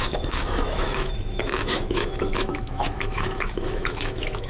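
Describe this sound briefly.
Close-miked wet chewing and mouth smacking of a person eating rice and mutton curry by hand, a run of many small clicks.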